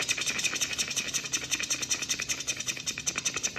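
Felt-tip marker scribbling on paper in quick, even back-and-forth strokes, many a second, as a small area is shaded solid black.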